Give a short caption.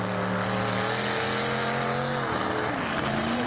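A lifted pickup mud truck's engine is revving hard as it churns through a mud pit on big mud tires. The pitch rises and falls over and over.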